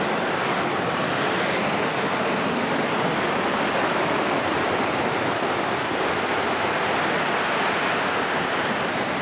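Continuous loud roar of the World Trade Center's North Tower collapsing, a steady rumbling noise with no distinct bangs.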